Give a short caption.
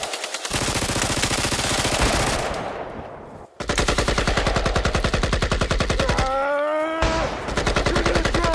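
Rapid automatic gunfire in long, sustained bursts.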